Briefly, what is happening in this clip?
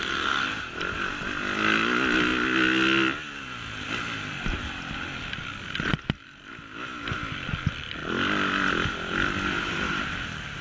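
Motocross bike engine heard on board, revving up again and again as the rider accelerates down the straights, with the pitch climbing each time and dropping away as the throttle is shut. Sharp knocks and clatter from the bike hitting ruts and bumps come through now and then.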